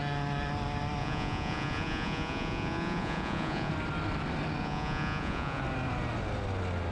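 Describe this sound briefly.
A 100cc two-stroke kart engine heard from onboard, revving up and dropping back several times as the kart accelerates and brakes.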